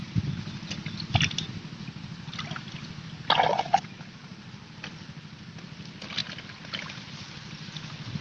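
Hands groping through shallow muddy water, making faint, scattered splashes and sloshes, with one louder slosh a little under three and a half seconds in.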